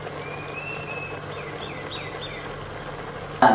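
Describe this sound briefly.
Chicken and vegetable tomato base cooking in a pot on a gas hob, a steady sizzle.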